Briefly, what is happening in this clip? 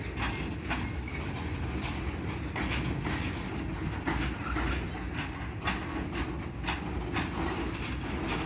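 Freight train of sliding-wall covered wagons rolling past: a steady rumble of steel wheels on rail with frequent irregular clicks and clacks.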